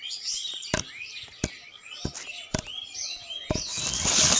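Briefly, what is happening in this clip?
Small birds chirping, mixed with sharp clicks and knocks of plastic toy parts being handled and set down on a miniature tractor trolley.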